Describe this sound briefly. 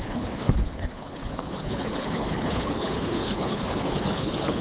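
A shallow river rushing steadily over rocks and a small rock ledge. Low thumps hit the microphone a few times.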